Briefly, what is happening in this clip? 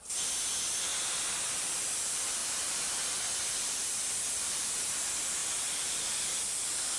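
CNC plasma cutter torch cutting 11 gauge mild steel: a loud, steady hiss of the arc and gas jet.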